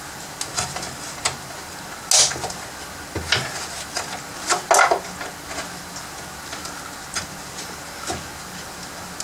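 Scattered clicks and small scrapes of a tool working at a clipped joint in the hard plastic housing of a Bruder CAT D11 toy bulldozer. There is one sharp click about two seconds in and a louder cluster of scrapes and clicks around five seconds.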